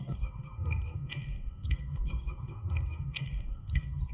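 Munchkin cat chewing wet cat food from a metal dish: faint, irregular wet clicks of eating.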